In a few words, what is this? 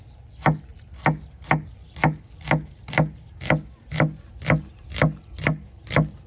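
knife chopping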